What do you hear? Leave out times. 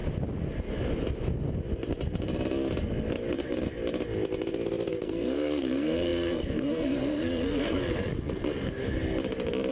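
1981 Husqvarna 430's two-stroke single-cylinder engine racing on a motocross track, heard from on board, its pitch rising and falling as the rider works the throttle through the bends and straights.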